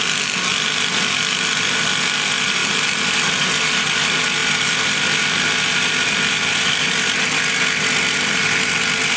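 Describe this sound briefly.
Hyd-Mech S-23A horizontal band saw running steadily, its blade feeding down through a rectangular steel tube as it cuts.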